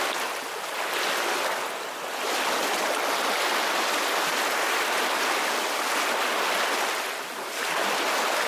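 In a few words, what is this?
ocean waves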